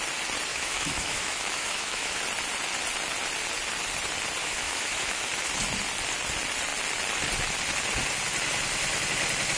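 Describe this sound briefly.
Heavy rain falling on wet ground and flood water, a steady noisy hiss with a few scattered thumps.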